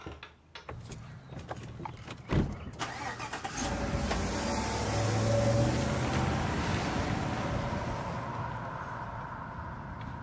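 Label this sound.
pickup truck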